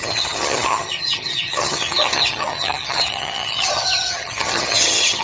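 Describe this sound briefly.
Plastic bag of dry cat food crinkling as kibble is shaken out onto concrete, with birds chirping throughout.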